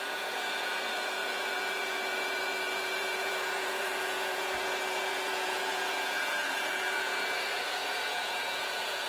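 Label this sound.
vacuum cleaner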